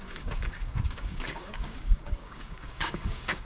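Wind buffeting the microphone in uneven low rumbles, strongest in the middle, with a few light knocks.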